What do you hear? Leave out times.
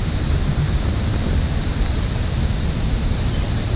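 Steady rushing wind noise, with an uneven low rumble of wind on the microphone and a faint steady high whine.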